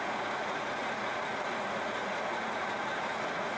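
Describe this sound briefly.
Diesel engine of a JR Hokkaido KiHa 40 series railcar idling, a steady, unchanging drone with a thin high whine on top.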